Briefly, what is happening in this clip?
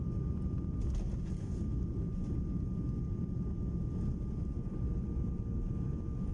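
Jet airliner cabin noise heard from a window seat over the wing while taxiing after landing: a loud, steady low rumble from the engines and the rolling aircraft, with a thin steady whine over it.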